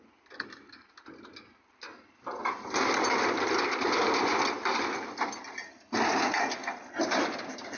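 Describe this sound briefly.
An overturned manure spreader being rolled back upright.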